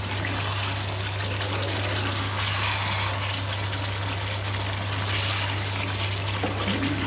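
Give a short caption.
Chicken korma gravy sizzling steadily in a nonstick pan as it is fried and stirred with a spatula, the yogurt's water cooked off so the masala is now frying in its oil.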